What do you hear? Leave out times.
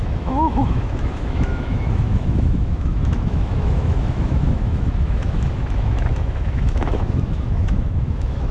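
Wind buffeting the camera microphone during a fast downhill mountain-bike descent. Under it are the bike's tyres rolling over the dirt trail and frequent rattles and knocks as it runs over bumps.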